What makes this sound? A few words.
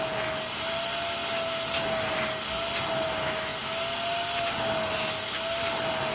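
vacuum cleaner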